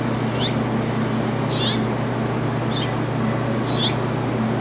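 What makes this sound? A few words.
bird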